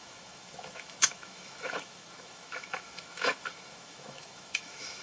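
Mouth sounds of someone tasting a drink: scattered soft lip smacks and tongue clicks, the sharpest about half a second in and near the end.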